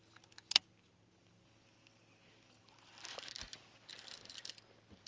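A sharp click about half a second in, then a baitcasting reel cranked in three short bursts, about a second apart, as a jerkbait is worked back in.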